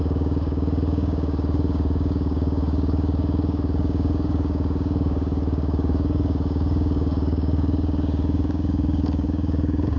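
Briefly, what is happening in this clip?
Yamaha Raptor 700R's single-cylinder four-stroke engine, fitted with a full CT Racing aftermarket exhaust, idling steadily.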